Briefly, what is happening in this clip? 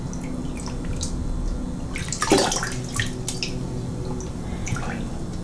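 Tap water running into a bathroom sink with irregular splashes as a man washes his face.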